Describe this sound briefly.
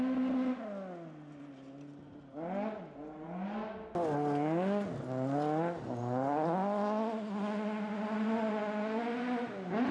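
Rally car engines revving hard on a gravel stage as several cars, a Ford Escort Mk2 among them, pass one after another. The engine note repeatedly climbs and drops with gear changes and lifts, and it changes abruptly where one car's pass cuts to the next.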